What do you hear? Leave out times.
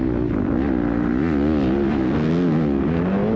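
2019 Yamaha YZ250F motocross bike's single-cylinder four-stroke engine, revving up and down again and again as the throttle is worked through the laps.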